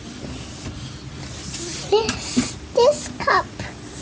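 A young child's soft voice murmuring a few short sounds in the second half, after a light rustle of the picture book's paper.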